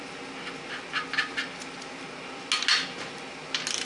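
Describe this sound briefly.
Torque wrench ratcheting in short, irregular bursts of metallic clicks on the main bearing cap bolts of a Chrysler 383 big-block V8 as they are tightened to 85 foot-pounds.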